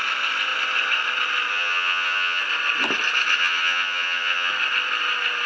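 Steady diesel engine sound from an HO-scale locomotive's DCC sound decoder, played through the model's small speaker, with a brief falling tone about two and a half seconds in.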